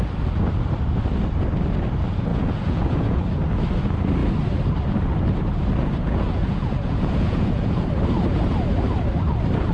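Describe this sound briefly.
Steady tyre and wind rumble from a car driving at speed on an expressway.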